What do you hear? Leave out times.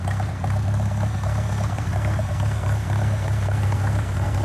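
1939 Farmall H tractor's four-cylinder engine idling steadily just after being started by a homemade remote-start system.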